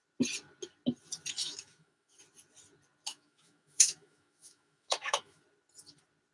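Trading cards handled with gloved hands, slid into plastic card sleeves and a top loader: a scattered run of short plastic clicks and rustles, the sharpest about three and a half seconds in.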